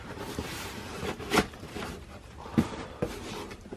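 Cardboard scraping and rustling as a sneaker shoebox is pulled out of its cardboard shipping box, with a few light knocks, the sharpest nearly three seconds in.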